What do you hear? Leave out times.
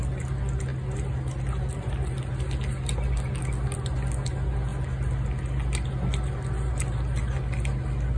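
A cat chewing wet cat food off a china plate: a run of small, irregular wet clicks and smacks.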